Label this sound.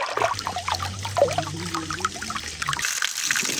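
birds, water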